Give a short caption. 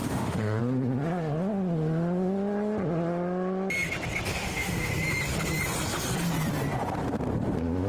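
Several rally cars at race pace on a dirt road, one after another: each engine's revs climb hard and drop back at gear changes and lifts.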